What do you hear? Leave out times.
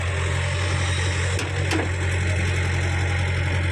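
Caterpillar E70B hydraulic excavator's diesel engine running with a steady deep hum, with a few faint clicks over it.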